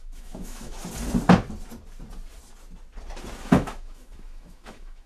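Handling noises while a heavy floor-standing loudspeaker is moved into place: rustling and light knocks, with two louder thumps, one about a second in and one about three and a half seconds in.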